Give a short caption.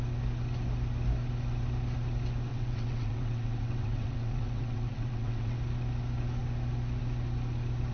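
A steady low hum, like a fan or other appliance running in the room, unchanging throughout.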